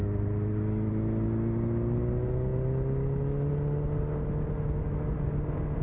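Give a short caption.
Motorcycle engine under way, its pitch falling and climbing again several times as the throttle is rolled off and back on through a run of bends, over a steady rush of wind.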